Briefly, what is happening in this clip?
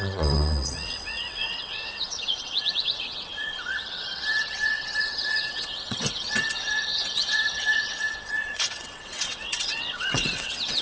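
Several birds calling and singing: series of short repeated chirps and trills throughout.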